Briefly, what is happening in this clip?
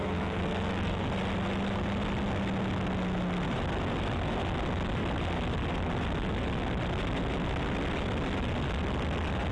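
Ford Model A Speedster's four-cylinder engine at racing speed, heard on board: a loud, distorted engine note whose pitch falls and climbs again several times as the revs drop and build through the laps.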